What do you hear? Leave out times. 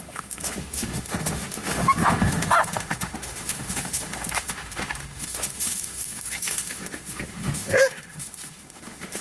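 Puppies playing on gravel and dry leaves: a steady patter of paws scrabbling and crunching.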